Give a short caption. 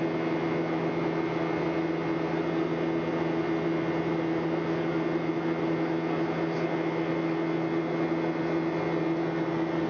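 Boeing 737-700 cabin noise in flight, heard from a window seat inside the cabin: the CFM56-7B turbofan engines and airflow make a steady, unchanging drone of low hum with a faint high whine over rushing air.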